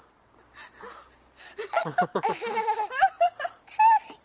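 A young child laughing in a rapid run of short, high-pitched bursts, followed by a brief high squeal about four seconds in.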